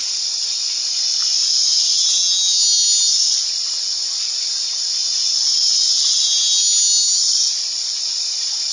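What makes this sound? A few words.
cicada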